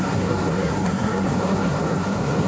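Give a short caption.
Kubota PRO75G combine harvester's 75-horsepower four-cylinder turbo engine running steadily at an even speed.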